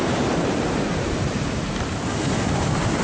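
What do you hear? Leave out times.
Ocean surf breaking and washing in steadily, with wind rumbling on the microphone.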